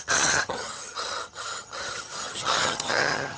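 A man breathing hard in his sleep, short irregular gasping breaths in and out, as in a nightmare.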